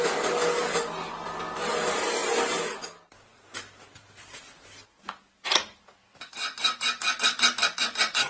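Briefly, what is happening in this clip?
A wire-wheel brush spinning in a drill press scrubs rust off a steel cleaver blade.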